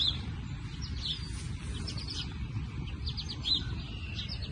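Small birds chirping: short, high calls and quick sweeps about every second, with a quick run of chirps near the middle, over a low steady rumble.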